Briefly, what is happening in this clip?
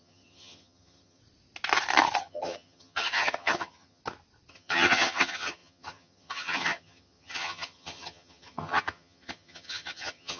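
Plant material being torn, snapped and rustled by hand in irregular bursts, with sharp clicks between them.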